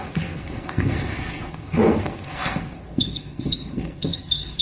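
Marker squeaking on a whiteboard in quick short strokes, several squeaks a second in the second half, with one louder bump about two seconds in.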